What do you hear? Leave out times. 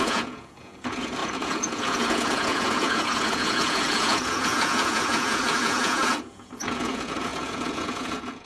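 Pillar drill cutting the countersunk head off a steel hub-to-drum bolt, a loud rapid chattering grind as the cutter bites.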